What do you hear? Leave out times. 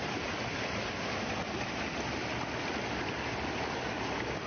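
Fast-flowing river current rushing steadily over a shallow, rocky bed, heard from just above the water's surface.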